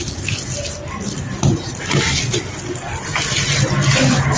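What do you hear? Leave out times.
Hands working soft bread dough on a granite countertop, pinching off and rounding small balls: faint squishing and light taps.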